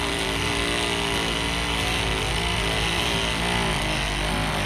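INGCO CMLI2001 20 V cordless oscillating multi-tool running steadily, its blade cutting into a hard durian husk.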